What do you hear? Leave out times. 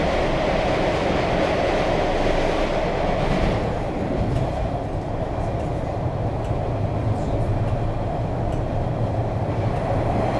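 MBTA Red Line subway train running at speed, heard from inside the car: a steady rumble of the wheels on the rails.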